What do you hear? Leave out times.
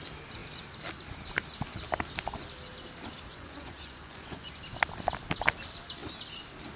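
Songbirds singing in rapid trills and chirps over a steady high insect drone.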